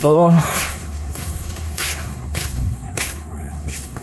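Footsteps of a person walking up a path: a series of soft, irregular steps, after a brief vocal sound near the start.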